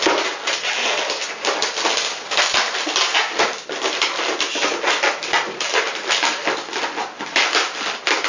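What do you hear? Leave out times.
Red 260 latex modelling balloon being twisted and squeezed by hand into a bear-ear twist: a dense, irregular run of rubbing and crackling latex sounds.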